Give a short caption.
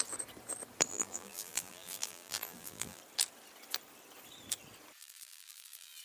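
Hollow fired-clay bricks knocking against each other and clanking into a steel wheelbarrow.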